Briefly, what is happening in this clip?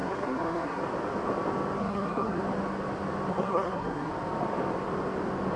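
Tokyu 8500-series electric train running at speed: the steady hum of its traction motors and gearing over wheel-and-rail rumble.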